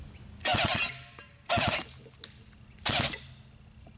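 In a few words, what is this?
BB gun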